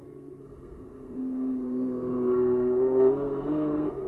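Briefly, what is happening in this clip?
Drift cars' engines revving hard.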